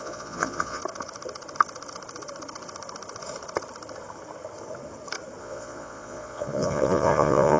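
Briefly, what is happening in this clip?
Scuba diver breathing through a regulator underwater: two loud bubbling bursts of exhaled air and three shorter high hisses of inhaled air through the regulator, over a low hiss with scattered clicks.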